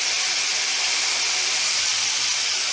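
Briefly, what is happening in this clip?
Studebaker Hawk's supercharged V8 running on its first cold start after repair work. It idles steadily.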